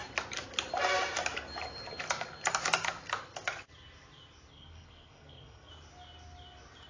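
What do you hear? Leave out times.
Eggs being beaten in a bowl, with quick clicks of a spoon or fork against its side.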